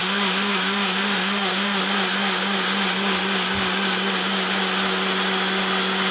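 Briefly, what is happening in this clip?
Countertop blender motor running steadily, pureeing a thick mixture of soaked mustard seeds and vinegar.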